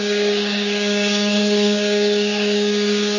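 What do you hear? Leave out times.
Milwaukee M12 orbital detail sander running steadily, its motor humming under the rasp of an 80-grit mesh sanding sheet on the edge of a pine board.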